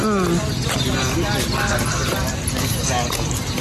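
A voice near the start, its pitch falling, then fainter voices and scattered footsteps on concrete over a steady outdoor hum.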